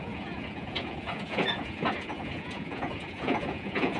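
Tractor engine running steadily, with about half a dozen irregular knocks and clanks from parts at the tractor's front hitch being handled.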